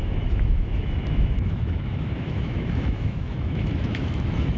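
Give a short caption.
Wind buffeting the microphone: a loud, steady low rumble.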